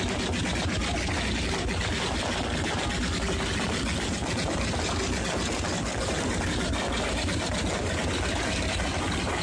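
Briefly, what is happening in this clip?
Fireworks going off close overhead: a continuous rapid barrage of bangs and crackling.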